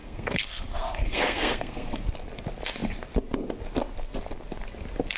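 Close-miked eating sounds of soft cream-frosted sponge cake: wet smacking and chewing, an irregular string of short clicks and squelches.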